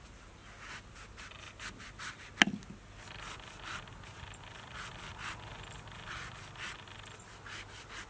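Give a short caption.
A knife cutting and peeling the thick rind of a pomelo, with repeated short scraping strokes and small crackling clicks as the peel is scored and pulled away.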